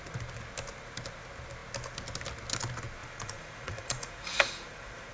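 Computer keyboard typing: light, irregular keystrokes, with one short, slightly louder sound about four and a half seconds in.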